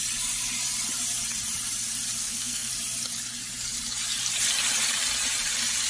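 Rib steaks sizzling as they are laid into hot olive oil in a frying pan: a steady hiss that starts suddenly as the first steak goes in and grows louder about four and a half seconds in as the second is added.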